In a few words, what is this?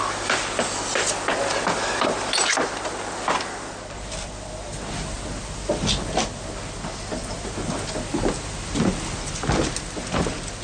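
footsteps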